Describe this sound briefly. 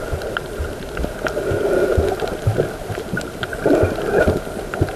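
Underwater recording of a snorkeler swimming.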